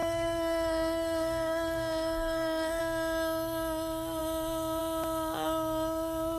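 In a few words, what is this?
voice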